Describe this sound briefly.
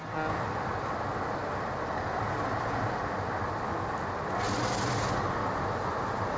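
Diesel locomotives running steadily while shunting.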